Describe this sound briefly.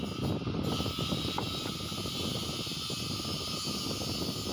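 Steady, loud rushing noise with no clear rhythm, like a running blower or machinery.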